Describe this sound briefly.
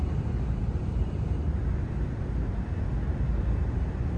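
City street ambience: a steady low rumble of distant traffic.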